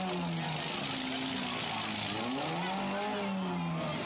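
Demolition derby vehicles' engines revving up and down in repeated rising and falling swells, over a loud, steady rush of noise.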